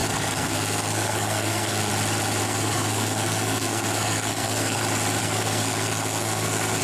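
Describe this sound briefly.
A Rolls-Royce Merlin supercharged V12 aero engine running on a test stand with its propeller turning, at an uneven idle.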